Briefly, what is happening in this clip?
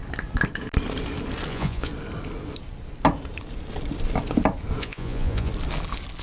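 Close-miked mouth sounds: sips and swallows of water from a glass with scattered small clicks.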